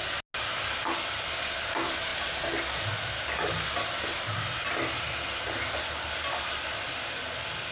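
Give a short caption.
Chopped tomatoes frying in oil in a metal pot, a steady sizzle, with a metal spoon stirring and scraping against the pot.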